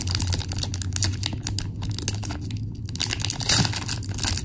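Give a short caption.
Foil trading-card booster pack being crinkled and torn open by hand: a dense run of crackling and tearing.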